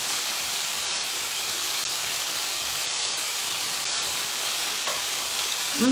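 Red onions and fennel sizzling steadily in a frying pan, with a short hummed "mmm" about five and a half seconds in.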